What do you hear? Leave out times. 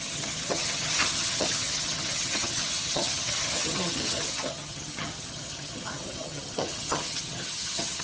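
Diced onion, peppers and pineapple sizzling in a hot wok, stirred with a metal wok ladle that clinks and scrapes against the pan now and then.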